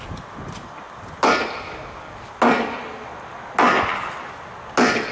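Spike maul driving a railway spike into a wooden tie: four hard blows about a second apart, each ringing briefly.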